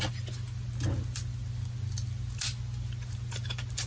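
A few faint, scattered clicks and ticks of fingers picking at the tape on a plastic spool of thin green ribbon, over a steady low hum.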